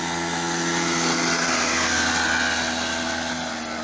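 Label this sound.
quad bike engine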